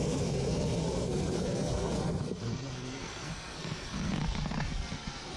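Loud low rumbling noise on a handheld camera's microphone, steady at first and then uneven, with a few short knocks as the camera is moved about over the rocks.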